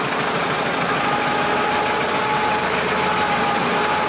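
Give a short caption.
Tractor engine running steadily, heard from the driver's seat.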